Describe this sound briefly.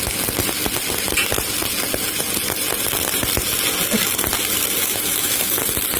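Shielded metal arc (stick) welding arc from a welding transformer, crackling and sizzling steadily as a flux-coated electrode burns onto a steel workpiece.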